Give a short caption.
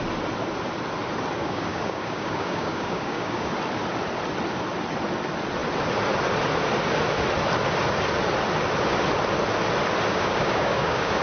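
Flash-flood debris flow: muddy floodwater rushing and churning down a desert wash and pouring over rock ledges, a steady loud rushing of water.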